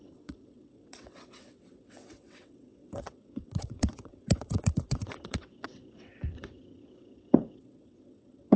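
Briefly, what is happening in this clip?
Scattered soft knocks and scratching.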